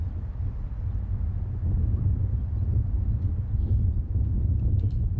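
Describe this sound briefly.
Wind buffeting the microphone: a steady, loud low rumble.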